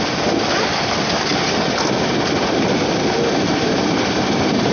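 A yacht's motor running steadily while the boat is under way, mixed with wind noise on the microphone and water washing along the hull.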